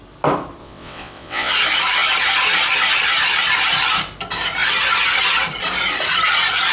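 Metal balloon whisk beating a thin milk-and-egg mixture in a saucepan: a steady scraping swish that starts about one and a half seconds in, with two brief pauses. A single sharp knock comes just under half a second in.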